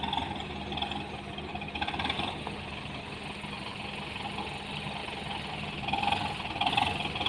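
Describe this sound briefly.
Kubota M9540 tractor's four-cylinder diesel engine running steadily as the tractor is driven.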